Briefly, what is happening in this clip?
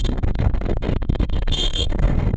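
Wind buffeting the microphone and motorbike and road rumble while riding.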